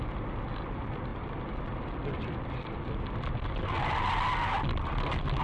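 Car driving with steady road and engine rumble, and a brief tyre skid about four seconds in.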